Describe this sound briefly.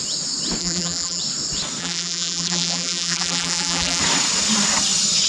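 Insects trilling in a steady high-pitched chorus, with a thinner steady tone joining for a while.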